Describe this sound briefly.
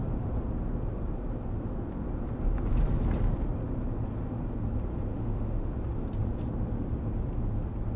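Road and engine noise of a Chevrolet Suburban heard from inside the cabin while driving on a rough highway surface, dying away gradually as it slows to a stop.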